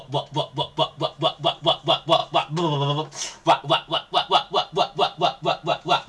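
A man's voice singing rapid staccato syllables on one low pitch, about five a second, with a brief held note about two and a half seconds in and a long held note near the end.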